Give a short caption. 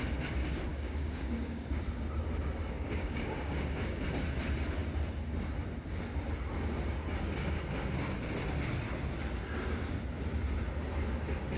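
Freight cars (covered hoppers and tank cars) rolling past close by: a steady, loud rumble of steel wheels on rail, with repeated clacking as the wheels cross rail joints.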